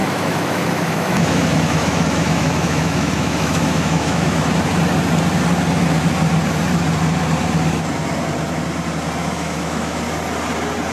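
Steady indoor machinery hum with an even rush of air noise, like ventilation plant running. A deeper hum comes in about one and a half seconds in, and the sound eases a little about two-thirds of the way through.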